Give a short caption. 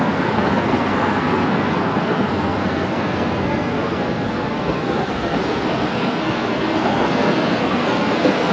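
Steady wash of road traffic on a bridge over the water, an even hiss that holds level throughout.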